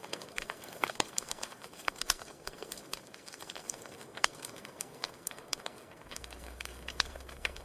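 Dry straw and kindling crackling and snapping irregularly as they catch alight under split logs in a stone fire pit.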